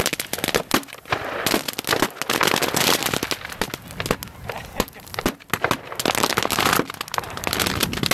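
Fireworks going off inside a burning pallet bonfire: rapid, irregular sharp cracks and pops coming in dense crackling spells, settling down near the end.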